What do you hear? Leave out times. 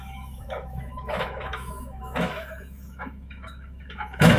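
JCB 3DX backhoe loader's diesel engine running steadily while the backhoe works, with several knocks and scrapes of soil and bucket.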